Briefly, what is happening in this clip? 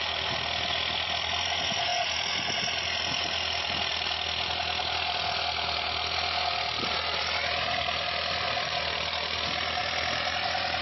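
Ford 6610 tractor's four-cylinder diesel engine running steadily under load as it pulls a disc harrow through clay soil, with a steady high whine over the engine note.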